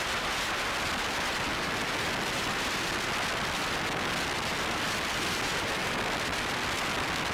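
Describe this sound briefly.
Steady rush of wind and road noise from a car moving at highway speed, with wind buffeting the microphone.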